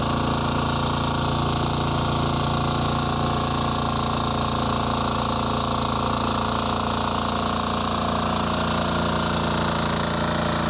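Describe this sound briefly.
Small engine of a Shrachi power weeder running steadily while its rotary tines work the soil between crop rows.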